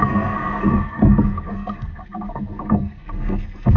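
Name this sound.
paddleboard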